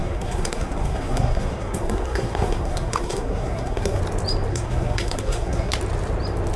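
Steady low background rumble with faint, brief bird chirps now and then and scattered light ticks.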